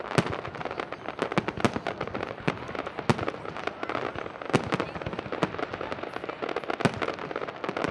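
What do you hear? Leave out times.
Fireworks display.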